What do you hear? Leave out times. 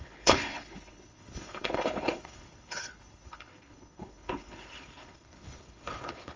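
Chef's knife knocking and scraping against a plastic tub and a wooden cutting board as chopped vegetables are swept into the tub.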